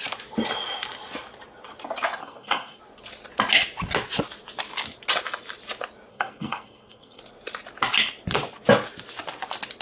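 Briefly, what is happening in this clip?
Trading card packaging and cards being handled: scattered crinkling and tearing of wrapper and packaging, in short bursts with quiet gaps between.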